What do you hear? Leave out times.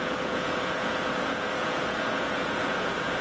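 Steady, loud drone of industrial machinery on an automated paint line, an even machine noise with a few steady humming tones running through it and no breaks.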